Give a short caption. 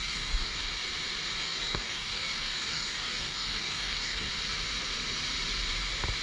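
Roaring waterfall close by: a steady rush of falling water. A few short knocks and clicks stand out.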